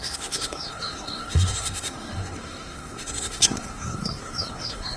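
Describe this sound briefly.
Tits at a winter bird feeder: a few short, high calls, with bouts of quick pecking and scratching.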